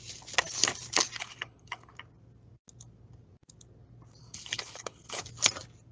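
Irregular clicking and tapping of a computer keyboard, in two clusters, over a faint steady low hum.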